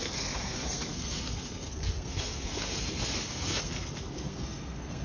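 Thin plastic takeout bag crinkling and rustling as it is pulled out of an insulated delivery bag and set down on wooden boards, with a low rumble of handling underneath.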